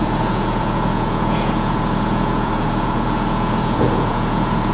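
Steady machinery hum with a low electrical drone, typical of indoor ventilation plant, with a small bump about four seconds in.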